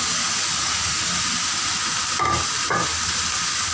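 Pangas fish pieces and masala frying in hot oil in a pan, a steady sizzle. There are two short knocks about two and a half seconds in.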